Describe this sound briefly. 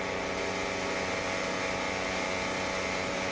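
1976 Alfa Romeo 33 SC 12's 3.0-litre flat-12 racing engine heard from the cockpit under hard acceleration.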